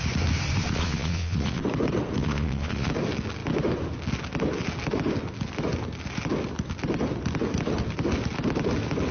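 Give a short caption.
Fireworks display going off.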